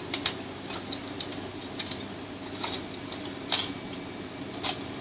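Small, irregular clicks and taps from katana fittings, the tsuba guard and the pieces around it, knocking against each other and the bare tang as they are handled; the loudest clicks come a little before four seconds in.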